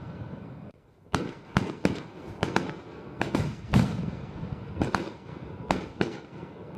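Aerial firework shells bursting overhead: after a second of fizzing crackle, a rapid, irregular run of sharp bangs, often two or three close together, each trailing off in a rumble.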